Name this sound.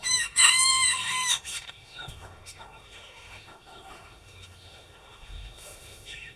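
rooster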